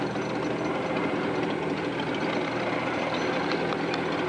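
Boat engine idling: a steady low hum.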